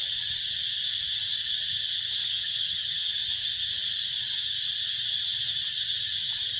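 A faint, steady, high-pitched insect chorus that runs on without a break.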